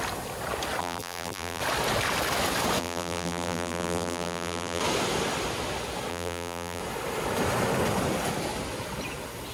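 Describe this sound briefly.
Small shore-break waves washing up a sandy beach and draining back.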